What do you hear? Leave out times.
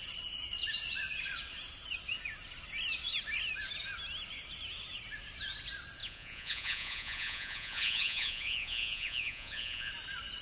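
Steady, high-pitched cricket chorus, with birds calling throughout over it: many short chirps and an arching whistled call that comes back several times.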